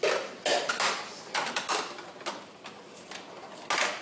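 Plastic balls clattering down a plastic ball-drop ramp toy: a quick run of sharp clicks and knocks a second or so in, and one more knock near the end.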